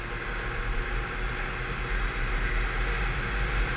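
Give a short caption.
Derestricted Peugeot Vivacity 50cc scooter running along the road, its engine mixed with rushing wind.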